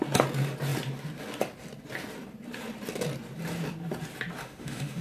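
A few light clicks and knocks of kitchen things being handled, over a faint low hum.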